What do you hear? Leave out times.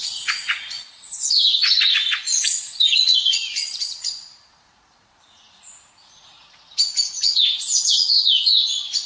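A songbird singing in bouts of rapid, varied chirps and trills, high in pitch.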